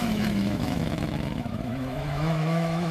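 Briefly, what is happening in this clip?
Hyundai i20 Rally2 car's turbocharged four-cylinder engine at full stage pace.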